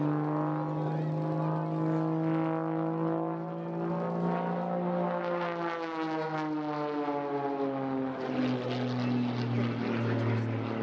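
Aerobatic single-engine propeller plane's engine and propeller running at display power overhead, the pitch climbing through the first half and sliding down in the second as it manoeuvres.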